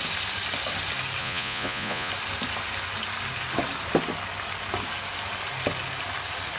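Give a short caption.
Spiced masala sizzling steadily in a frying pan as chunks of bottle gourd are added and moved about with a wooden spatula, with a few sharp knocks against the pan.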